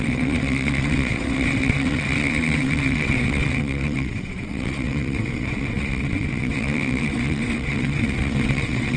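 Engines of a Cigarette Cafe Racer powerboat running at speed, a steady drone under the rush of spray and water against the hull and wind on the microphone. The engine note drops briefly about halfway through, then comes back.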